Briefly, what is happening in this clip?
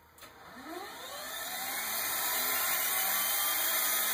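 Air Tractor AT-502's turboprop engine starting.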